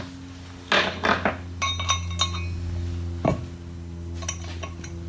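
Metal beam connector bracket being picked up and handled against a wooden beam: a few sharp knocks and a quick run of short ringing metallic clinks, over a steady low hum.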